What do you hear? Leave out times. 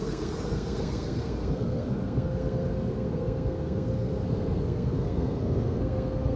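Automatic car wash running over a car, heard from inside the cabin.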